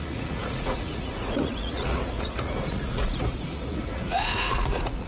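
Small Traxxas TRX-4M RC crawler's electric motor and geared drivetrain whining in short spurts of throttle, the pitch wavering, with two sharp knocks.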